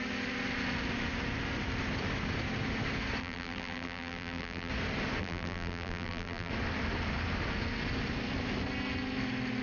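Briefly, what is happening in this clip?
Electric motor whine of a long-range FPV drone, a steady tone with wind rushing over the onboard camera's microphone.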